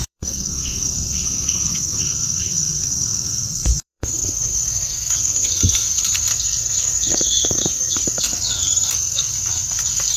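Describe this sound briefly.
Steady, high-pitched drone of insects.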